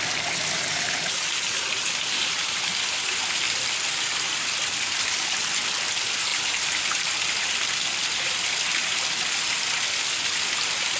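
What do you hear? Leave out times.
Small woodland waterfall splashing into a stream.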